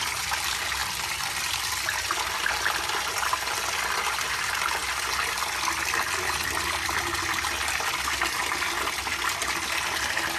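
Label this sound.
running water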